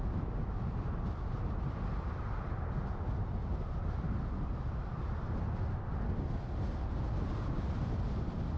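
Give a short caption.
A car driving at a steady speed, with constant road and tyre noise and a heavy low rumble.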